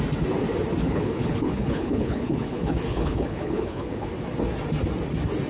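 Passenger train coaches running alongside at close range: a steady rumble of wheels on track with irregular clickety-clack over the rail joints, and a couple of sharp metallic clanks about three seconds in and near the end.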